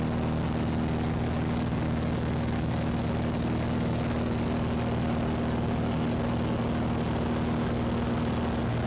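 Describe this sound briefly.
Maule M-5-235C's 235 hp six-cylinder Lycoming O-540 engine and propeller running steadily, heard from inside the cabin.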